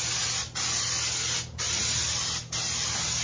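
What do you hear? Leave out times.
Air-driven schutz gun spraying Shake & Shoot bedliner coating.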